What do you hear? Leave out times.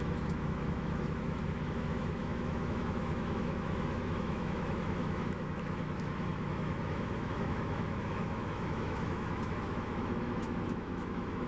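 Steady engine and road noise of a motor vehicle running, an even low rumble that does not change.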